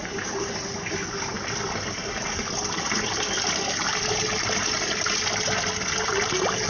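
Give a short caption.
Hot-spring water pouring from a wooden spout into a rock-lined open-air bath: a steady splashing trickle, with a few brief knocks.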